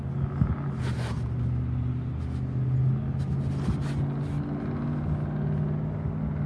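Yard waste truck's engine running steadily, with a couple of short hisses about one and a half and four seconds in.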